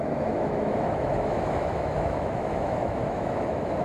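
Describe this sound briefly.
Off-road vehicle engine running steadily under load, mixed with a dense rushing noise.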